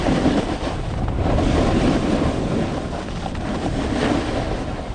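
Wind buffeting an action camera's microphone while a snowboard slides and scrapes over chopped, tracked-up snow, the rush swelling and easing every second or two with the turns.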